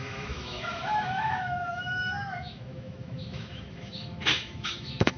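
A rooster crowing once, a wavering call of about two seconds, over a steady low hum from the running ceiling fan. A few sharp clicks come near the end.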